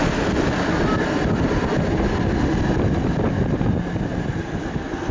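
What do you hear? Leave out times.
1951 PCC streetcar running along its route, heard from inside the car: a steady rumble of the car and its wheels on the rails.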